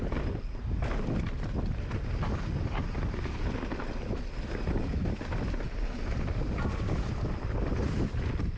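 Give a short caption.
Mountain bike descending a dirt trail at speed: wind buffeting the camera's microphone over the rolling of knobby tyres on dirt and dry leaves, with frequent sharp knocks and rattles from the bike over bumps.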